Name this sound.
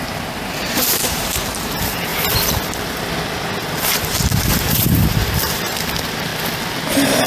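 outdoor ambience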